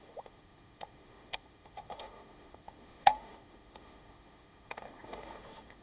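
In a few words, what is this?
shotgun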